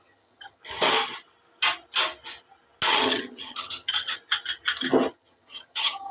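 Irregular metallic clicks and clanks of a hand tool and galvanized sheet metal as the body of a sheet-metal waste-oil stove is worked with pliers. A louder clank with a short metallic ring comes about two and a half seconds in.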